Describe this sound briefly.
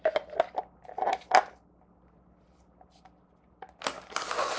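Handling sounds: sharp plastic clicks and knocks as an LED tealight is fitted into a small hard-plastic pumpkin pot.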